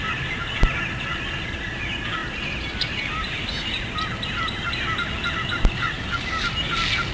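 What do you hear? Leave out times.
A chorus of birds calling: many short chirps and runs of quick repeated notes overlapping without a break.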